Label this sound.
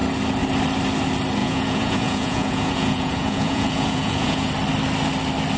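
combine harvester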